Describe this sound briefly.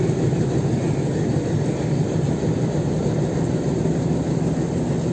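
Bangladesh Railway passenger coaches rolling alongside a station platform.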